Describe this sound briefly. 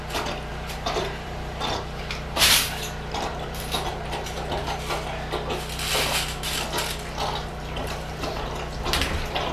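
Water splashing and sloshing as a drain auger is worked down a submerged floor drain in ankle-deep floodwater, with scattered clinks and sharper splashes over a steady low hum.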